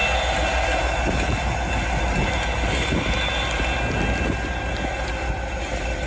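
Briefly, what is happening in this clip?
Class 57 diesel-electric locomotive passing.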